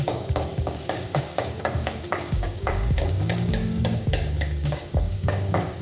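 A perforated steel ladle scraping and clacking against a metal kadai, about three or four strokes a second from about half a second in, as it stirs chopped garlic frying in a little hot oil. The oil sizzles under the strokes.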